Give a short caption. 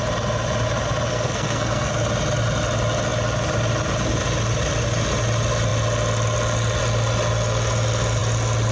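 Diesel engine of farm harvesting machinery running at a steady speed, with a constant low hum and mechanical rattle that do not change in level.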